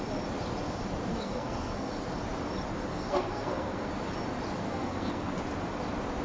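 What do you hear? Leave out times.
Outdoor evening ambience.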